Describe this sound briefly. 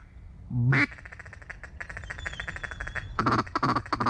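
Mallard quacking.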